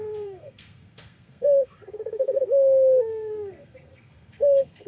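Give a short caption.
Puter Irak dove, a domestic ringneck dove, cooing over and over.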